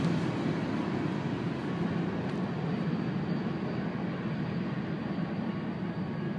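Freight cars rolling along the rails as the end of the train passes, a steady rumble that slowly fades as the train moves away.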